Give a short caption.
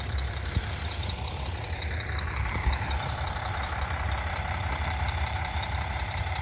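Single-car KiHa 40 diesel railcar's engine running with a steady low rumble.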